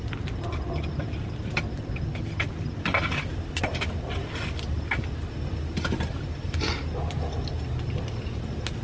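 Open wood fire crackling, with scattered sharp pops and clicks, the loudest about three and five seconds in.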